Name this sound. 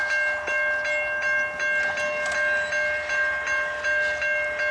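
crossing bell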